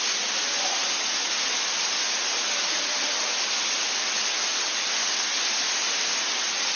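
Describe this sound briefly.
Waterfall rushing into a pool, heard as a steady, loud hiss, heaviest in the high end with almost no low rumble.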